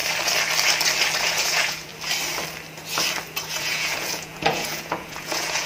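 Ghee-rich Mysore pak mixture of gram flour and sugar sizzling and bubbling in a pan as a silicone spatula stirs it. It goes quieter for about a second around two seconds in, with two soft knocks about four and a half seconds in.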